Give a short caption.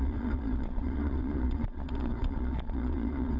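Wind rushing over a GoPro's microphone during a bicycle ride: a steady, loud low rumble with a constant hum.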